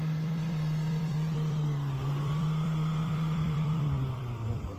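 Mahindra Thar's engine revving high and held there as the vehicle drives through deep mud. The pitch dips briefly about two seconds in and falls away near the end.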